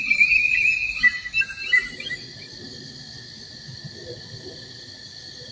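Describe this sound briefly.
Outdoor dusk ambience: a steady high insect trill, typical of crickets or katydids.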